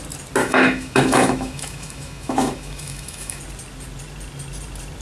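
A metal clock movement and small tools being handled: a few sharp metallic clinks and knocks, the loudest about a second in, another near the end. Underneath, the platform escapement of a Soviet navy ship clock ticks fast and faintly, about five ticks a second.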